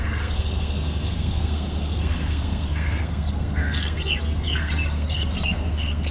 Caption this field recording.
General city ambiance recorded from the flat roof of the very interesting old mosque in Delhi.